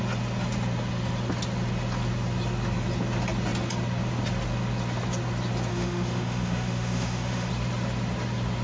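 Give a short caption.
Steady low electric hum from a running electric fan.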